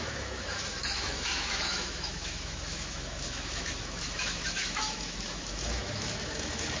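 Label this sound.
arc welding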